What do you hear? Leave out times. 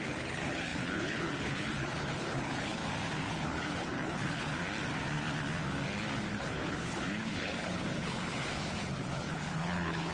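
Motocross bike engines running on a dirt track, revving up and easing off so the engine note keeps rising and falling, with more than one bike heard at once.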